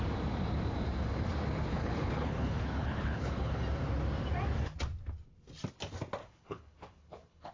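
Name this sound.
street ambience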